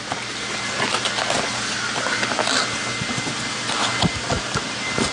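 Paperboard food carton being torn open by hand: irregular rustles, crinkles and clicks of the cardboard flap, with one sharper snap about four seconds in.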